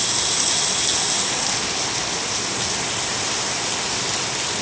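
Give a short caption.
Heavy rain pouring steadily onto pavement and parked cars, a dense even hiss.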